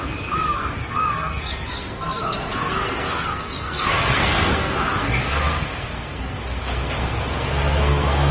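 A bird calling in a quick run of short, arched notes, about three a second, with a few higher chirps from another bird in the middle; the calls stop about halfway through and a steady low engine hum comes in.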